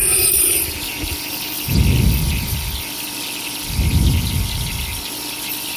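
Nebulizer switched on and running with a steady hiss of mist, while slow breaths are drawn through its mouthpiece about every two seconds.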